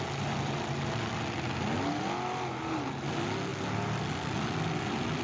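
Demolition derby cars' engines running together, one or more revving up and down several times over a steady low running note.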